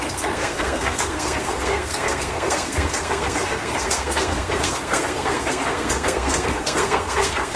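Steady rain falling outside, heard from inside a room, a dense patter of drops over a constant wash of noise.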